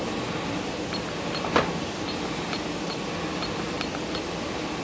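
Key presses on a Yaskawa Motoman teach pendant's keypad while a password is typed in: about a dozen short, high ticks at uneven spacing, with one louder click about one and a half seconds in, over a steady hum of fans.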